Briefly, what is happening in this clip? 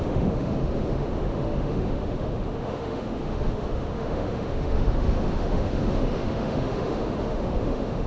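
Wind buffeting the microphone over rough surf breaking in an ocean inlet: a steady, dense rushing noise that swells and eases a little.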